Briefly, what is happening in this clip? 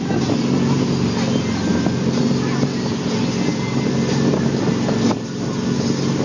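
Wake boat's engine running steadily under way, with the churning wake water behind the stern and wind buffeting the microphone.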